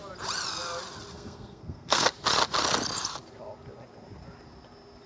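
Cordless drill/driver running in short bursts on the old wooden window buck that is being removed, its motor whine rising and falling in pitch. There is one longer run in the first two seconds, then two shorter, louder bursts around the third second.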